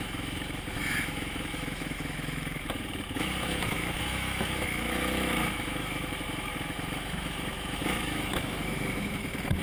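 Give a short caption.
Dirt bike engine running as the bike is ridden along a trail, heard from on the bike, with a steady rush of noise and sharp knocks as it goes over bumps.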